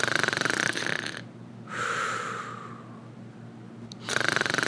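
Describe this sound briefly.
A man snoring in a slow, even rhythm.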